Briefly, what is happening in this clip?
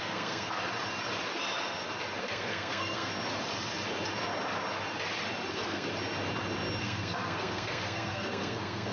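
Automatic switch assembly machines running: a dense, steady clatter of rapid clicks and knocks from their mechanisms, over a hiss and faint steady high whines.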